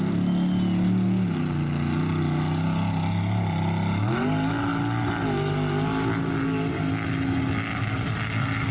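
Mud bog truck's high-horsepower engine running hard under throttle. It dips slightly, then revs up sharply about four seconds in and holds the higher pitch.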